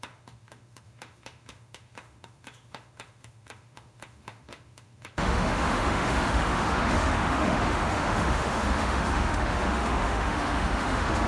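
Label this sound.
blow dryer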